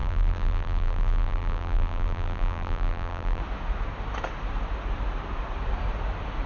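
Outdoor city street noise: a strong, steady low rumble under an even hiss, with a single sharp click about four seconds in.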